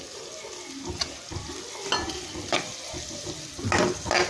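Chopped vegetables frying in a metal kadai while a steel spoon stirs them, with a faint sizzle. The spoon knocks against the pan five times, the last two, near the end, the loudest.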